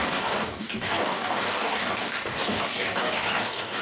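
Foil-plastic snack sachets crinkling and rustling continuously as several hands pull a strip of them apart.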